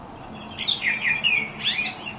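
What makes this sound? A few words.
mockingbird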